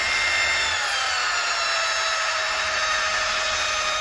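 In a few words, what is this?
polisher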